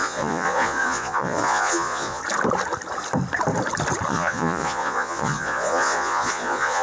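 Paddling an Old Town Discovery 119 canoe: repeated paddle strokes swishing and splashing in the water, with a few sharp knocks.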